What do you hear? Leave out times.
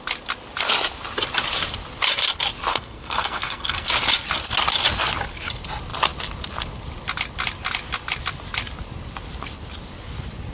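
Camera shutters firing in rapid bursts.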